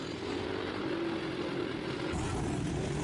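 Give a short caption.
Dirt bike and ATV engines running and revving as a group rides down a street, their pitch rising and falling throughout.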